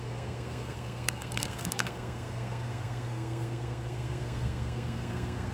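Steady low engine drone, with a few short sharp clicks about a second in.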